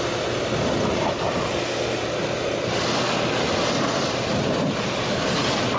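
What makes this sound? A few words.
leaf blower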